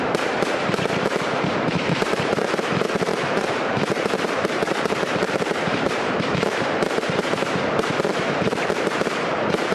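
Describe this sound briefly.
Professional fireworks display firing a dense, continuous barrage: rapid launches and bursts run together into steady crackling, without a pause.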